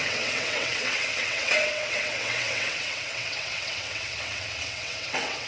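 Onion and ginger-garlic paste frying in hot oil in a metal pot, sizzling steadily. A spoon clinks against the pot twice, about one and a half seconds in and near the end.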